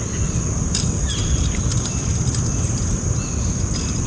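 A steady high-pitched insect chorus running without a break over a low rumble, with a faint click about a second in.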